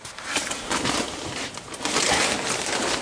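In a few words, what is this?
rustling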